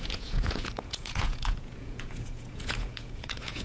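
Small plastic wax-melt tubs being handled: an irregular string of light clicks and taps as the containers are touched, picked up and set down.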